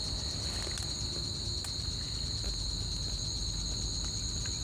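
Steady chorus of insects, a continuous high trilling at two pitches, with two short clicks about one and two seconds in.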